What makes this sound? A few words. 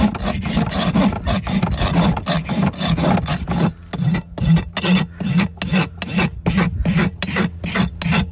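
hoof rasp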